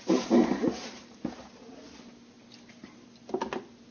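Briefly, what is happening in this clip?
Plastic bubble-wrap packaging rustling and crinkling as paint cans are unwrapped and lifted out of a cardboard box, with a few light knocks of the cans being handled.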